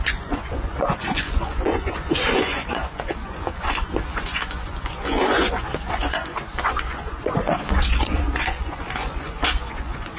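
Close-miked eating of braised pork belly and boiled eggs: wet chewing and lip smacks among many sharp clicks, with a loud slurp about five seconds in as food is sucked off the chopsticks.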